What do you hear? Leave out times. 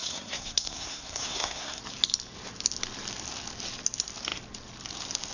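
Crunchy fishbowl slime full of small beads being squeezed and kneaded by hand: a dense crackling crunch that swells with each squeeze.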